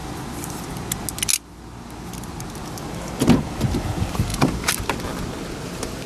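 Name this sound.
car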